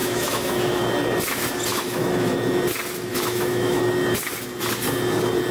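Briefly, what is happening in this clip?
LY 1250 plastic bag-making machine with wicketer running: a steady mechanical hum with a held tone, under frequent sharp clacks from its moving parts.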